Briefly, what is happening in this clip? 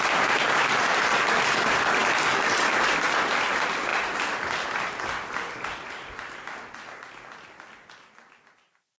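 Audience applause.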